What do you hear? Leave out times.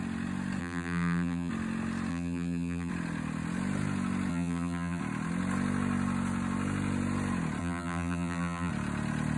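Volkswagen TDI turbodiesel in a Willys jeep revving up and down again and again as it crawls over rocks under load.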